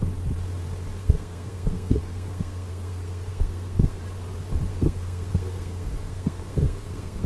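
Steady low electrical hum with irregular soft low thumps, about one or two a second.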